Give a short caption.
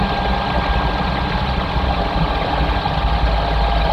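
Steady low rumble and hiss picked up by a nest-box webcam microphone, with a faint steady whine running through it.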